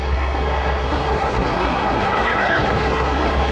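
Steady low hum under background room noise, with a faint, brief run of high notes a little before two and a half seconds in.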